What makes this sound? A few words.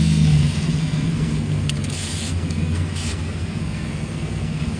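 spray paint can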